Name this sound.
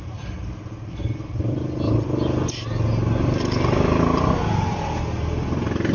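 vehicle engine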